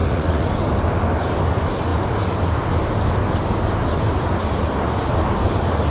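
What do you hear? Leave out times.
Steady outdoor ambience: a low wind rumble on the microphone under a continuous high-pitched drone of insects such as crickets.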